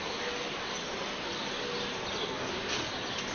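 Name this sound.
altar vessels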